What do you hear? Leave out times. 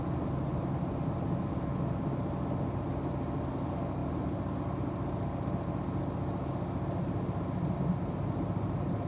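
Diesel express train's underfloor engine running under load as the train travels, heard from inside the passenger cabin along with the running noise of the wheels on the rails. The engine drone is steady, with its note shifting slightly a few times.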